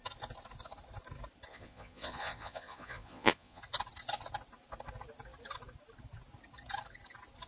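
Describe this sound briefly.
A small precision screwdriver scratching and ticking as it scrapes hardened, baked-on rosin flux off the solder pads of a circuit board.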